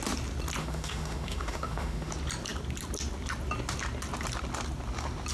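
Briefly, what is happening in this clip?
Close-miked chewing and crunching of crispy breaded fried pork chop and rice, with many small sharp crunches scattered throughout over a low steady hum.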